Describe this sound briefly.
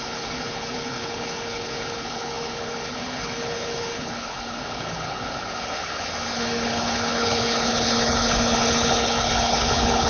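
CNC wood router's Italian HSD electric spindle running at speed while its cutter routes a relief pattern into a wood board.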